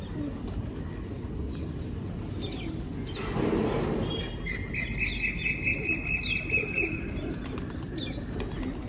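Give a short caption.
Flock of feral rock pigeons feeding, with wings flapping as birds take off and land, and low cooing.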